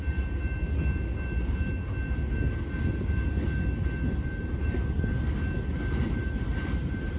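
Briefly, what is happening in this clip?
Loaded rock train's hopper cars rolling through a grade crossing: a continuous heavy rumble of wheels on rail.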